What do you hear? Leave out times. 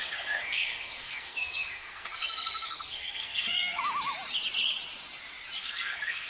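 A dense chorus of many forest birds chirping, whistling and calling over one another.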